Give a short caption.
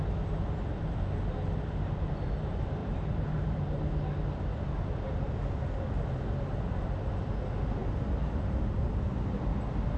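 City street traffic: a steady wash of engine and tyre noise from passing and idling vehicles.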